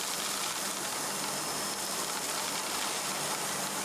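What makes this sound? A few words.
vacuum cleaner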